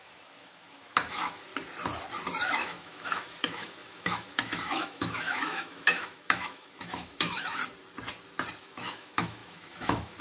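A metal ladle stirs prawns in a steel kadai, scraping and clacking against the pan about twice a second over a soft sizzle from the cooking liquid. A loud clatter comes right at the start.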